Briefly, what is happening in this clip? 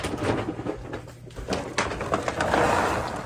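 Dry dog kibble poured from its bag into a plastic storage bin.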